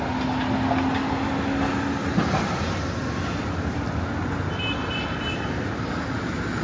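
City street traffic: a steady rumble of passing cars, with a steady hum that stops about two seconds in and a single sharp click at the same moment.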